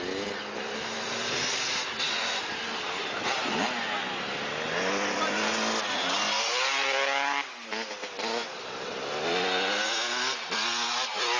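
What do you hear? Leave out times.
Dirt bike engines revving and accelerating, the engine note climbing in pitch and dropping back several times as the bikes pull through their gears and pass.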